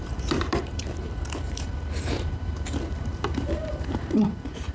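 Eating at a table: metal spoons clicking against bowls, with chewing. A brief voice sound comes about four seconds in.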